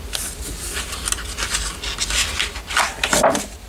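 Sheets of scrapbook paper being handled and turned over on a stack: a series of short paper rustles and slides, the loudest near the end.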